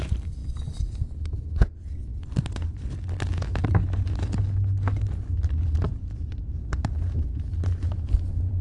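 Pressed gym chalk being crushed and crumbled: a run of irregular small crunches and crackles over a steady low hum.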